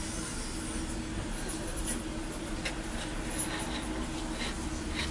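Steady low hum and rumble inside a standing tram, with a few light clicks.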